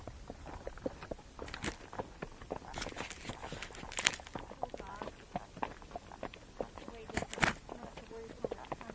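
Hoofbeats of a Tennessee Walking Horse and other trail horses walking on a dirt trail: a soft, uneven run of footfalls and knocks, with a couple of sharper ones about four and a half and seven and a half seconds in.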